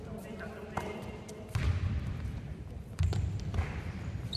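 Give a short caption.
Basketball bouncing on a hardwood court, with repeated thuds of dribbling and passes through the stretch, ringing in a large sports hall.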